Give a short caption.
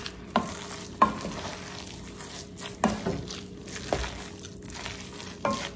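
Wooden spoon stirring thick, moist rice and shredded chicken in an enamelled Dutch oven: soft scraping and squelching, with about half a dozen irregular knocks of the spoon against the pot.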